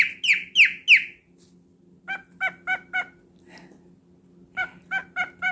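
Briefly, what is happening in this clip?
Cockatiel calling in bouts.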